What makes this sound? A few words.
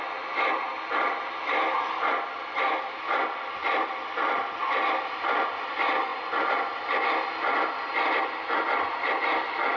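model locomotive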